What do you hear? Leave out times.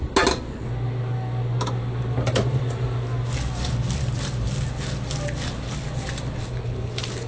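Sharp knocks and clacks of a chimney-cake spit, a wooden roller on a metal rod, against a stainless-steel tray as the dough is rolled in sugar.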